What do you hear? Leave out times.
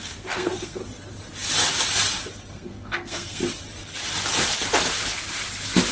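Thin plastic bag rustling and crinkling in several bursts as it is handled and cut porcini mushroom pieces are packed into it.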